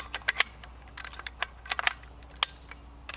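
Bolt of a Bergara B-14 .22 LR bolt-action rifle being worked by hand: a quick run of sharp metallic clicks and clacks in clusters, the loudest about three seconds in, as a double-fed round is cleared from the action.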